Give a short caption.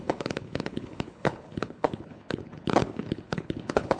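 A 255-shot compound consumer (1.4G) fireworks cake firing: a rapid, continuous run of shots and bursts.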